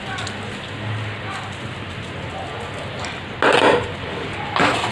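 A quiet stretch, then sharp clinks of kitchen utensils: a couple about three and a half seconds in and two more near the end.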